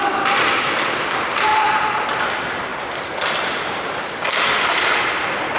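Inline hockey play in a large hall: a series of sharp knocks and thuds from sticks, puck and boards, some with a brief ringing tone, about every second or so, with a few short shouts from players.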